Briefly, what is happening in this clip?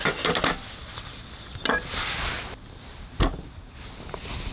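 Irregular clacks, taps and rustling of gear being handled on a folding aluminium camp table as a wooden cutting board is set down on it.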